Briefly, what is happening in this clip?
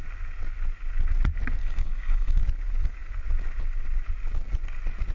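Mountain bike riding down a rough gravel dirt track.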